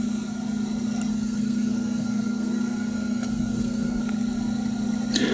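Domestic cat purring steadily close to the microphone, with a brief rustle near the end.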